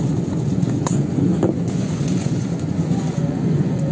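Plastic parcel wrapping crinkling as it is handled, over a steady background hum and hiss, with two light clicks a little after a second in.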